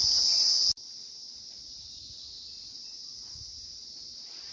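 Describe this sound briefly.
A steady, high-pitched chorus of insects shrilling.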